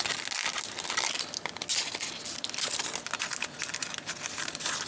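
Paper and packaging crinkling and rustling as a notebook insert and its sticker sheets are handled. A couple of sharp clicks open it, and after about a second and a half the rustling turns sparser and quieter.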